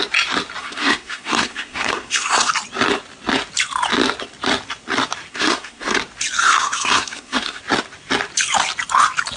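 Red-coloured ice being bitten and chewed, a quick irregular run of crisp crunches, about three a second.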